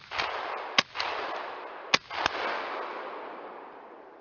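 A quick series of shotgun shots, about a second apart, fired at a passing flock of pigeons. Each sharp crack is followed by a long echo that rolls on and fades slowly.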